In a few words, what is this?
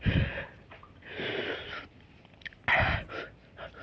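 breathing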